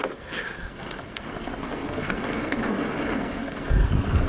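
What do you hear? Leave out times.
Mountain bike rolling along a dirt trail: a steady tyre hum, with knocks and rattles as it goes over bumps.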